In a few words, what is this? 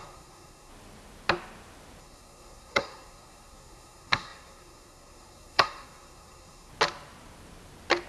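axe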